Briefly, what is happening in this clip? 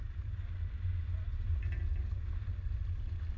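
Land Rover Discovery 2's V8 engine and drivetrain heard while the truck crawls along an off-road trail, a steady low rumble.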